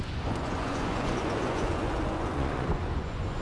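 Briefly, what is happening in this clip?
City street traffic with wind rushing over the microphone of a camera riding along on a moving bicycle: a steady, unbroken noise with a strong low rumble.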